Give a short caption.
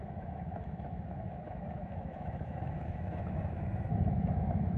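Steady engine rumble running without a break.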